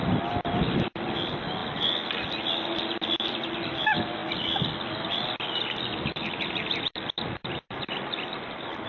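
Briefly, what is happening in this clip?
Small woodland birds chirping and singing in the background, many short high calls overlapping.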